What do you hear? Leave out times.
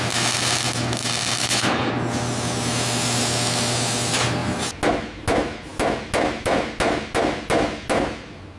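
Metal restoration work.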